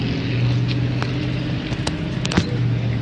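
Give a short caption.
Steady low hum of a vehicle engine running nearby.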